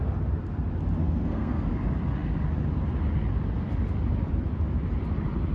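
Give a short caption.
Steady low rumble of city background noise, with no clear single event standing out.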